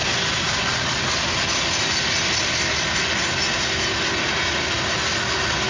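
Loaded Herzog ballast train's hopper cars rolling past, a steady, loud rumble of wheels on rail.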